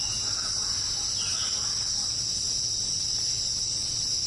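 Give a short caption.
A dense insect chorus: a steady, unbroken, high-pitched drone, with a few faint short chirps over it now and then.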